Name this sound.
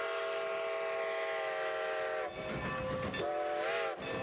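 steam whistle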